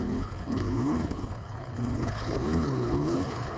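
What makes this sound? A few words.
motorcycle engine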